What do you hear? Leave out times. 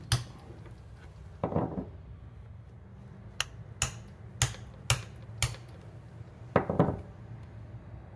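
A hammer striking the head of a bolt set into the crankshaft's pilot bearing bore, packed with bread, so that the compressed bread forces the clutch pilot bearing out.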